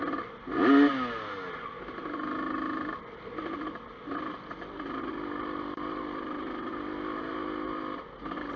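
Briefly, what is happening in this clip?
Dirt bike engine running at a steady pitch while riding along a gravel trail, the throttle easing off briefly several times.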